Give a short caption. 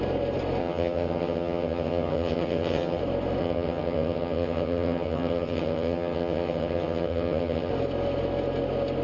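International tractor engine running steadily under load, driving a rear-mounted PTO rotary tiller through dirt.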